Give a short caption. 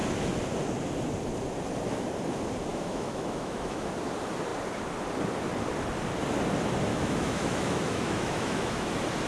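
Ocean surf breaking on a sandy beach: a steady rushing wash that swells and eases as each set of waves comes in.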